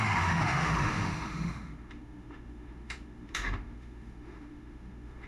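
Electric tilt-head stand mixer's motor and beater running, fading away over the first two seconds as it is switched off and winds down. Then two sharp clicks as the mixer head is unlocked and tilted up.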